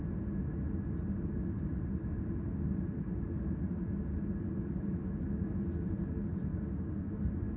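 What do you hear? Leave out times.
Airliner engines running steadily at idle, heard from inside the cabin, with a constant hum and a faint steady whine and no build-up in power while the aircraft holds on the runway.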